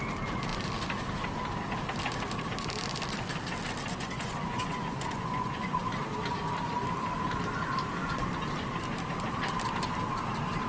workum, het zool: marina, berth h - the city, the country & me: marina, aboard a sailing yacht
creaking ropes, wind flaps the tarp
the city, the country & me: july 24, 2009
Workum, The Netherlands, 24 July 2009, 02:07